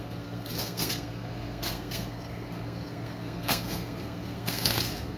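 Short rustles and scuffs of bedding as a British Shorthair kitten scampers and pounces on a bed, four or five brief bursts with the loudest about five seconds in, over a steady low hum.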